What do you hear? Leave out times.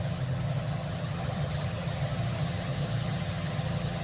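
John Deere 9880i STS combine harvesters working in a corn field.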